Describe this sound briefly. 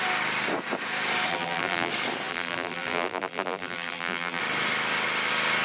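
Riding lawn tractor's small engine running steadily as it is driven at a trailer's loading ramps.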